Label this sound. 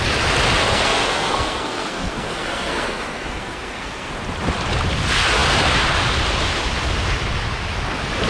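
waves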